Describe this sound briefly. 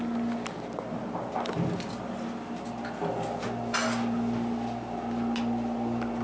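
Schindler hydraulic elevator's machinery humming steadily as the car runs.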